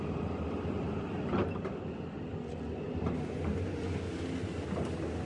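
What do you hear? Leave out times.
Caterpillar tracked excavator's diesel engine and hydraulics running steadily as the boom and bucket work.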